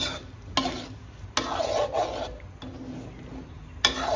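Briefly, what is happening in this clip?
Metal spatula scraping and knocking against a steel wok as sliced onions are stir-fried in a thick curry sauce with egg. It comes in runs of quick strokes with a few short pauses; the stirring is kept going so the egg does not stick to the pan.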